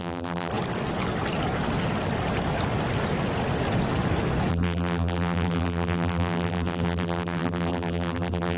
Soundscapes > Nature
Mar entre rocas Puchuncavi
Ambient sound of rocks on the sea shore.
Chile, sea, america, rocks, Puchuncavi, Valparaiso, south, field, recording